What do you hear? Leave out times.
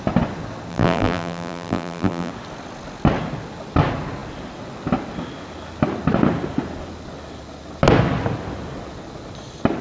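Aerial fireworks shells bursting: a long, irregular series of sharp bangs.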